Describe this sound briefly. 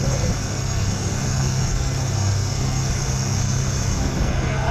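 Motorboat engine running steadily at speed, with water rushing along the hull and wind on the microphone.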